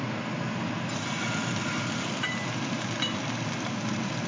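Kitchen range hood fan running steadily: a low hum under an even rush of air.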